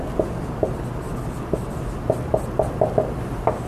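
Dry-erase marker writing on a whiteboard: about ten short, faint squeaks and taps as the letters are drawn, more of them in the second half.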